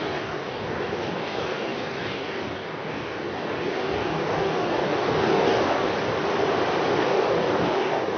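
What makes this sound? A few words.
rushing noise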